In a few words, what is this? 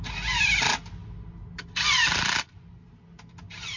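cordless driver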